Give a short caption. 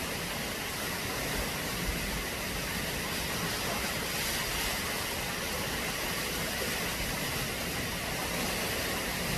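Steady rumble of sea wind buffeting the microphone, with surf washing against the rocks below.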